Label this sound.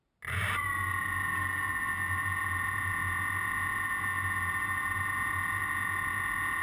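quadcopter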